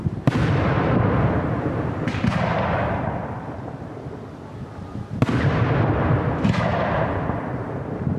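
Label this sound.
fireworks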